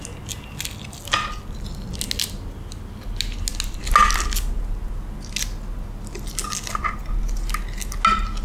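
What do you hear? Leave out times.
Cooked blue crab shell being cracked and pulled apart by hand, with a handful of sharp snaps.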